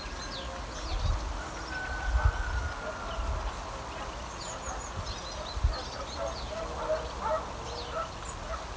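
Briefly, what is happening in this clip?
Mixed finch flock of Eurasian siskins, goldfinches, greenfinches and serins calling: faint, scattered high twittering calls throughout. Occasional low thumps on the microphone.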